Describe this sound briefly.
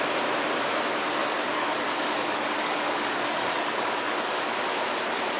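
Picanol weaving loom running at speed: a loud, steady, dense mechanical clatter with no pauses.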